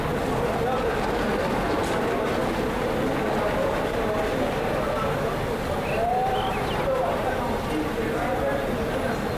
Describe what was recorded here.
You can hear people talking, birds, traffic on this sunny saturday afternoon. It was the first day that all shops were allowed to open again after the first long Lockdown for COVID-19 in Austria.